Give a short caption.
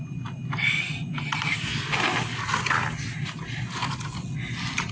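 Light scrapes, rustles and scattered small clicks of a plastic toy cat being handled and knocked about by a toddler.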